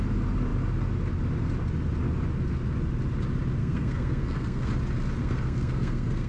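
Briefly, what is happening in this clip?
Ford Tri-Motor's radial engines running steadily at low power as the plane taxis, heard from inside the cabin. The drone is deep and even.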